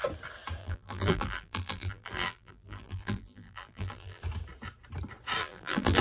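Irregular light clicks and taps of plastic parts being handled as a ring light and its stand are fitted together, with some rustling near the end.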